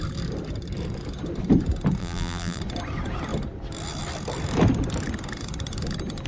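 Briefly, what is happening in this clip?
Large spinning fishing reel being cranked under load against a big fish, its gears clicking and whirring in runs, with a few short thumps.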